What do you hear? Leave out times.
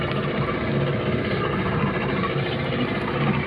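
A fishing boat's engine running steadily at idle, with a fast, even mechanical rattle.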